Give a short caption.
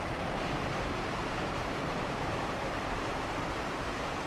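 Steady rushing of a shallow rocky creek, with the rumble of a passing train slowly fading as it moves off.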